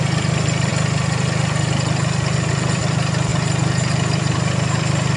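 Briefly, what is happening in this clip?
Toyota Corolla's 2E four-cylinder engine idling steadily with the air-conditioning compressor engaged.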